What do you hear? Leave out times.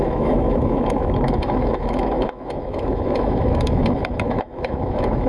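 Mountain bike rolling fast down a dirt trail: a steady rush of wind on the camera microphone and tyre noise.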